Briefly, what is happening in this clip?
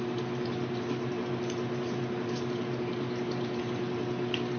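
A steady low machine hum over a faint watery hiss.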